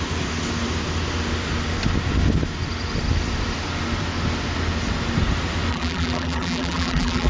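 Diesel engines of Caterpillar 740 articulated dump trucks and other earthmoving machines running with a steady low hum. Gusts of wind buffet the microphone a couple of times, near the middle and near the end.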